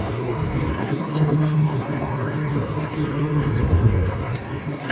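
A small boat's engine running steadily at idle, a low hum under a steady rushing noise.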